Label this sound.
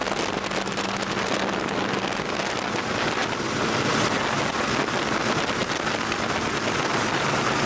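wind noise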